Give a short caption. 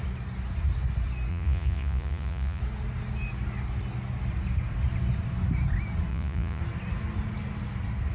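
Wind rumbling steadily on the microphone in an open field, with faint bird chirps now and then.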